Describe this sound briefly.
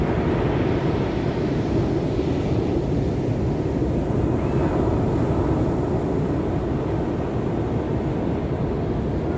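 Pacific Ocean surf breaking and washing up a beach.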